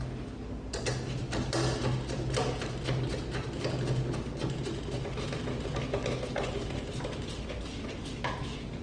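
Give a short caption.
Screwdriver driving screws back into the metal housing of a Genteq X13 ECM blower motor, with scattered metallic clicks, scrapes and a few louder knocks as the motor is handled.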